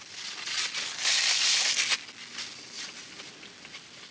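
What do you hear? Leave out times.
Paper sandwich wrapper crinkling in the hands during a bite of sandwich.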